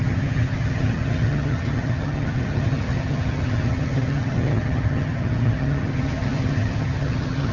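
Small fishing boat's outboard motor running at a steady pitch, with the rush of water and wind as the boat moves along. The sound drops out for an instant at the very end.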